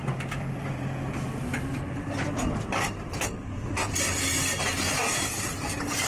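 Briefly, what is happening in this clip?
Caterpillar 336D excavator's six-cylinder C9 diesel engine running steadily at close range.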